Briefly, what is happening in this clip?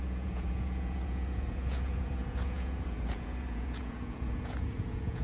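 An engine running steadily with a low rumble and hum, and scattered light clicks and knocks over it.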